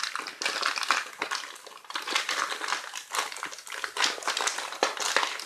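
Plastic mailer bag crinkling and rustling as hands pull and twist at its corner to open it: an irregular run of crackles, easing off briefly about one and a half seconds in.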